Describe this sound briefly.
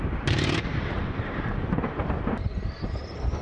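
Self-propelled anti-aircraft gun vehicle firing its cannons.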